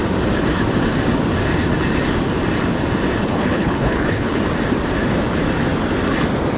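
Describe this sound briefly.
Wind rumbling on the microphone over the steady wash of surf.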